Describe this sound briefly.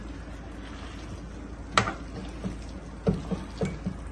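Metal spoon stirring boiled chickpeas through a thick masala in a metal kadhai: soft moist stirring with scattered clacks of the spoon against the pan.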